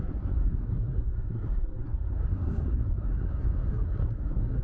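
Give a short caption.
Car driving steadily at motorway speed: a constant low rumble of road and engine noise.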